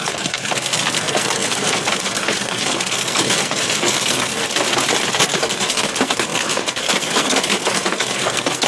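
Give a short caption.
Hail hitting the roof and windows of a car, heard from inside the cabin: a dense, steady clatter of small impacts.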